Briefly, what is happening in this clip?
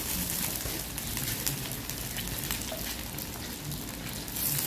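Boiled goat meat frying in hot oil in a wok with dried chillies, shallots and garlic.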